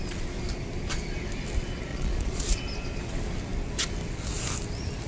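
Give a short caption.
Open-air ambience: a fluttering low rumble of wind on the microphone, with a few short, sharp clicks scattered through it.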